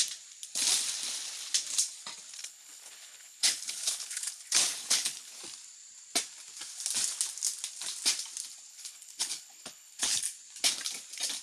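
Pole-mounted harvesting sickle (egrek) hacking at the bases of oil-palm fronds: irregular crunching, scraping strokes mixed with the rustle of the dry fronds.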